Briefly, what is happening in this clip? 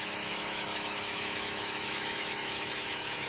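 Heavy-duty 300 mm drum floor sander running, its abrasive drum grinding the finish off wooden floorboards: a steady, loud sanding hiss over the electric motor's hum.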